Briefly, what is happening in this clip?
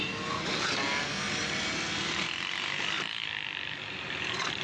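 Steady street traffic noise, with cars, motorbikes and trucks passing close by.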